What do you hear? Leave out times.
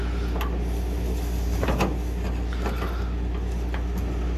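A screwdriver pries at the steel anti-rattle clip on the exterior door-handle rod at the latch of a 1985 Chevrolet C10 truck door, making small scattered clicks over a steady low hum.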